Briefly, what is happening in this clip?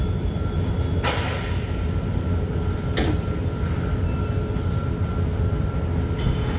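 Diesel heavy equipment running steadily with a low rumble.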